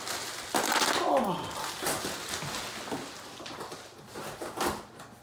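Plastic bubble wrap being handled, rustling and crackling: a loud burst of crinkling about half a second in, then scattered crackles that thin out and fade near the end.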